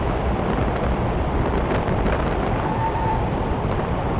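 Loud, steady road and wind noise from a vehicle driving through a road tunnel, with wind rumbling on the microphone. A faint whine from traffic sounds briefly about three seconds in.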